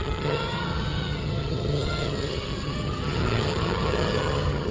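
Distant whine of an FPV racing quad's four brushless motors (Sunnysky 2204 2300kv) and 5-inch props, faint, its pitch wavering up and down as the throttle changes.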